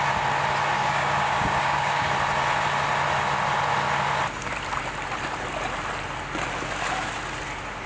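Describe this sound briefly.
Fire pump engine running steadily.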